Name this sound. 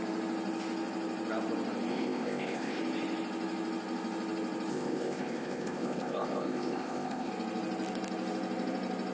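hydraulic pump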